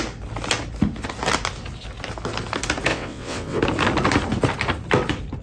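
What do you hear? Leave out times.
Paper packaging crinkling and tearing as a package is unwrapped by hand.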